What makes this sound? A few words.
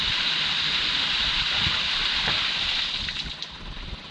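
water spray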